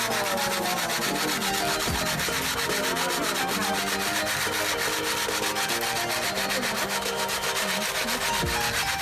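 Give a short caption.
A ball of dried cacao paste being grated by hand on a metal box grater: quick, regular rasping strokes as the cocoa is scraped into powder.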